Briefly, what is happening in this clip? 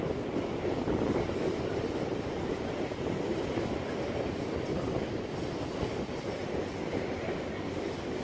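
Freight train of Eas high-sided open wagons rolling past, a steady rumble of wheels on rail that slowly fades as the train draws away.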